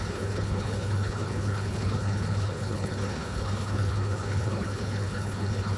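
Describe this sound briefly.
Steady low motor hum with an even rushing noise over it.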